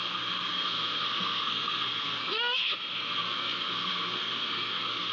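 Great horned owl giving a single short, wavering call about halfway through, over a steady background hiss.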